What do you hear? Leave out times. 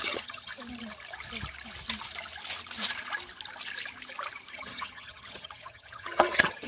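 Shallow stream water trickling and splashing as a metal pan is dipped, rinsed and scrubbed in it by hand.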